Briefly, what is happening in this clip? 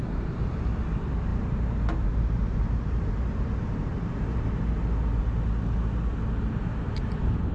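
A steady low machinery rumble and hum that never changes level, with a few faint clicks from hand tools working on wire connectors.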